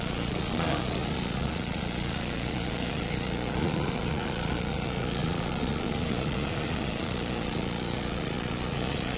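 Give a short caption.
Pressure washer running steadily: its small engine hums under the hiss of the high-pressure water jet from the wand.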